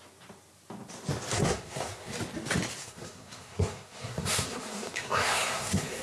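A large cardboard box being handled and moved about: a series of knocks and thumps with rustling and scraping in between, starting about half a second in, the loudest knock about a second in.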